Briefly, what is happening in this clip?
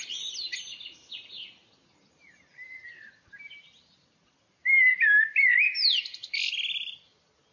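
Songbird singing.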